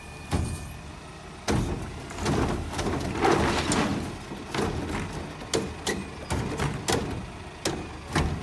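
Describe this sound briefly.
Front-load garbage truck's Curotto Can automated arm lifting a wheeled garbage cart and tipping it into the can, over the low rumble of the truck's diesel engine. A string of sharp bangs and knocks comes from the cart being tipped, shaken and set back down.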